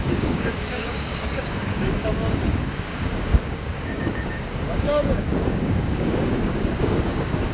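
Wind buffeting the microphone over the noise of road traffic passing, with a brief sharp thump about three and a half seconds in.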